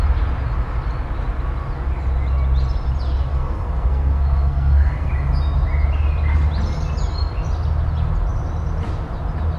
all the mornings of the ... - apr 25 2013 thu
25 April 2013, ~07:00